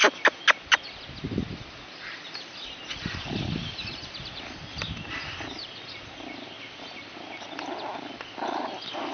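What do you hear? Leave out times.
Six-week-old shichon puppies wrestling.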